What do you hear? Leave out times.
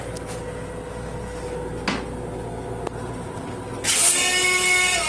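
Steady rumble and hum of an M7 electric railcar, heard inside its small restroom.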